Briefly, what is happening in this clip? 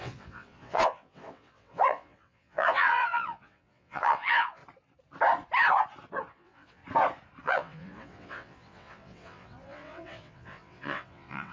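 Dogs barking and yipping in short, irregular bursts at an animal caught in a wire-mesh cage trap.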